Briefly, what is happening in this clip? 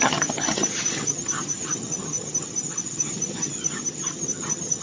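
A German Wirehaired Pointer (Deutsch Drahthaar) panting hard in quick, even breaths while swimming in a pond.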